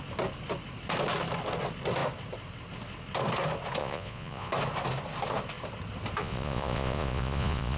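Hollow plastic goose decoys knocking and clattering against one another, with rustling, as they are handled and stuffed into a large fabric decoy bag. Near the end an ATV engine idles with a steady low hum.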